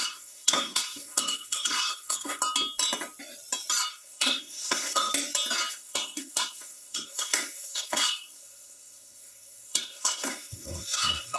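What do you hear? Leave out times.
A spoon stirring and scraping onions and shallots frying in oil in a stainless steel pan, with rapid clinks of metal against the pan. Under the stirring is a faint sizzle.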